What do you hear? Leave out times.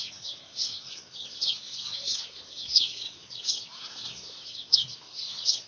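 Small birds chirping.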